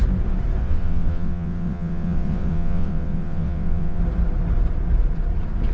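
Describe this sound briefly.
VDL Citea electric city bus driving, heard from inside: a steady low road and tyre rumble with humming tones that swell and fade as it moves.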